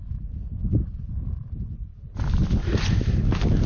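Wind buffeting the microphone: a low rumble that grows louder and fuller a little past halfway.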